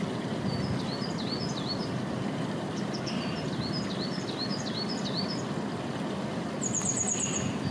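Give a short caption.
Small songbirds calling.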